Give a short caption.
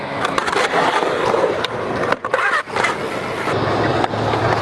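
Skateboard wheels rolling on a concrete bowl, with trucks grinding on the metal coping and several sharp clacks of the board landing.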